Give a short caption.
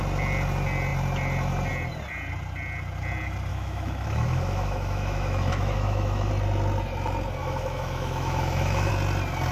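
JCB 3DX backhoe loader's diesel engine running steadily as the machine works over loose soil.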